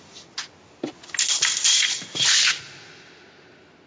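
Handling of stacked heavy sacks: a knock about a second in, then a burst of harsh scraping and tearing noises that dies away before three seconds.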